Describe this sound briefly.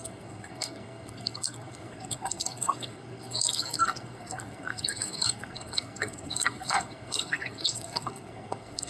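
Wet, sticky squelching and irregular popping clicks of borax-and-white-glue slime being squeezed and kneaded by hand in a plastic tub, as the borax turns the glue into slime.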